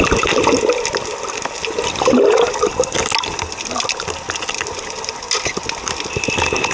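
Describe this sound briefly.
Underwater.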